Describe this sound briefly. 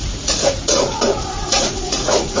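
Metal spatula scraping and clinking against a metal kadai as chopped onion is stirred.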